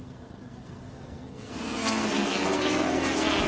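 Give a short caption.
A low, steady engine hum.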